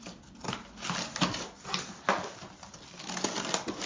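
Cardboard box being opened by hand: its flaps pulled back and folded, giving a run of irregular scraping and rustling strokes with a few light knocks.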